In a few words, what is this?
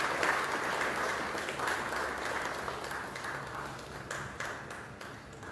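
applause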